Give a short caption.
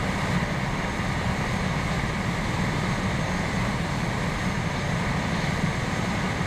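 Airbus H145 twin-turbine rescue helicopter running on the ground: a steady turbine whine over rotor and engine noise.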